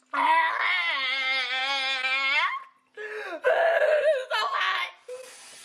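A person wailing in pain from the burn of extremely hot wings: one long, wavering wail, then a second, more broken moaning cry. A faint steady hiss starts near the end.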